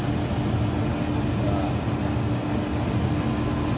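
Plastic-processing workshop machinery running with a loud, steady hum and a constant drone.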